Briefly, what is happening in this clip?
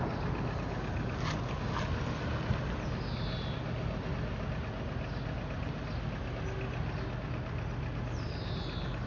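Level-crossing bells ringing continuously and fast while the barriers are down and the warning lights flash, over a steady low engine hum.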